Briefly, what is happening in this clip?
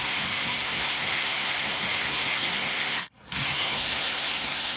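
Dongcheng electric jigsaw cutting through a wooden board, its blade chattering steadily in long runs with several short breaks.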